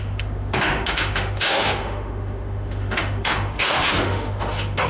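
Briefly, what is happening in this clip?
A cordless drill runs in about five short bursts, driving the screws out of the top fan grille of a central air-conditioner condenser, over a steady low hum.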